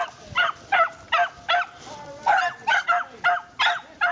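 Beagle puppy baying into a hole at something gone to ground: a steady run of short, high, yelping barks, about two to three a second, with a brief pause about halfway through.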